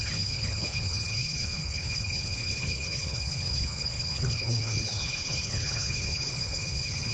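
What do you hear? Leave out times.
Insects trilling steadily in one unbroken high-pitched tone over a low background rumble, with a few faint short falling calls.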